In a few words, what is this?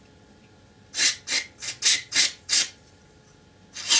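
hand scrubbing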